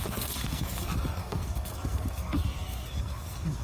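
A horse galloping across a grass pasture: a quick, irregular run of hoofbeats on the turf.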